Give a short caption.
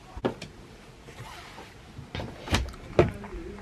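Curtains being drawn open by hand.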